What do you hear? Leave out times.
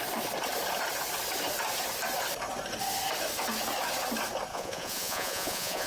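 Automatic bottle unscrambler running: a steady hiss with light mechanical rattling.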